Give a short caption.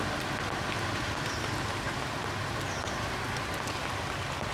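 Steady rain falling through tree foliage, a constant hiss broken by irregular sharp ticks of single drops landing close by.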